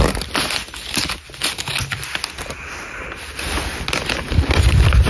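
Christmas wrapping paper being cut with small scissors, then torn and crinkled open by hand: irregular crackling and rustling with sharp clicks, busier near the end.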